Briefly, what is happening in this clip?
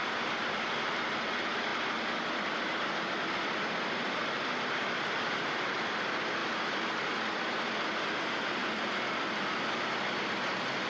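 John Deere PowerTech 4.5 L four-cylinder turbocharged diesel engine of an MTU Onsite Energy 100 kW standby generator set running steadily at constant speed, a loud even drone mixed with the rush of its radiator fan.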